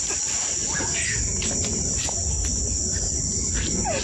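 Steady high-pitched chorus of insects shrilling without a break, with a few faint clicks.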